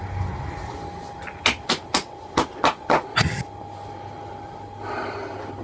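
Six sharp slaps in quick succession, about three a second, over a faint steady hum.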